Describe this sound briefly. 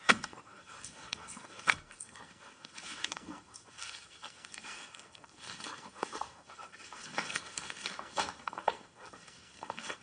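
Siberian huskies gnawing on antler chews: teeth scraping and clicking irregularly against the hard antler, with sharp knocks now and then.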